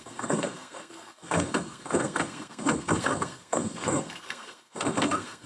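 Rowboat oars working in their oarlocks and pulling through the water, a repeated knocking sound roughly every three-quarters of a second.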